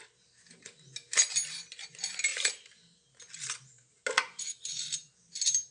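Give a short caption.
Steel mortise chisel bits and other metal parts clinking and clattering as they are handled and set down on a workbench, in separate sharp clinks.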